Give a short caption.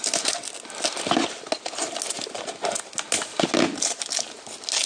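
A small cardboard toy-car box being opened by hand: a metal blade slits the seal, the card is worked open, and the clear plastic bag around the die-cast car crinkles and rustles in a run of irregular crackles.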